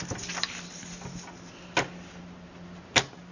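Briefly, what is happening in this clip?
A paper sheet being handled on a sliding-blade paper trimmer: rustling and sliding as it is turned and lined up, the trimmer's cutter head sliding along its rail, and a few sharp plastic clicks.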